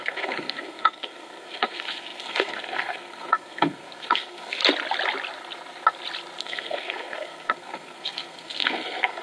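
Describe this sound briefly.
Canoe being paddled.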